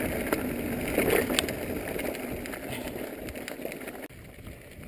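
Mountain bike rolling fast over a loose gravel and dirt track: tyres rumbling over stones, with scattered rattles and knocks from the bike and wind on the microphone. The noise drops suddenly about four seconds in.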